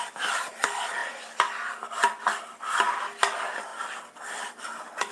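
Metal fork scraping and tapping in a microwave grill dish, stirring raspberry vinegar into the duck fat and juices. Irregular scrapes with a few sharp clicks.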